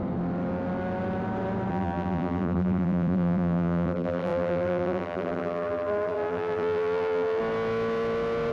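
Motorcycle engine pulling hard under acceleration. Its pitch climbs steadily through a gear, dips sharply at an upshift about eight and a half seconds in, then starts climbing again. It is loud throughout.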